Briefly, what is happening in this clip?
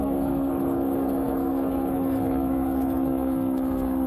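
Land-speed streamliner motorcycle's engine running at high speed with wind rush: a steady high drone that slowly drifts lower in pitch.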